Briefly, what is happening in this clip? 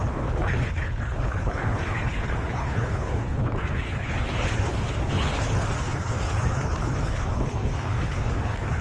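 Wind buffeting a helmet or chest camera's microphone as the wearer skis fast downhill, a loud steady rumble with the hiss and scrape of skis on snow.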